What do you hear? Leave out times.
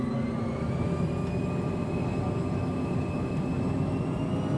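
A CRJ-200's rear-mounted General Electric CF34 turbofans spooling up to takeoff thrust, heard from inside the cabin, as the takeoff roll begins.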